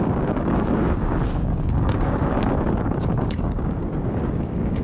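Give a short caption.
Wind buffeting the camera microphone in a loud, continuous rumble over an open boat on choppy water.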